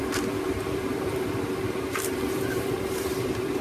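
A steady low background hum with two faint, short taps about two seconds apart, from a clear acrylic stamp block being handled and pressed onto a paper journal page.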